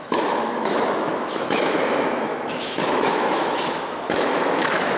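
Tennis ball being hit with rackets and bouncing during a rally: four sharp pops about a second and a half apart, each ringing out in the echo of an indoor tennis hall.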